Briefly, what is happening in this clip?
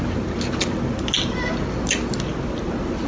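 A person eating close to the microphone: chewing with scattered sharp wet clicks and smacks.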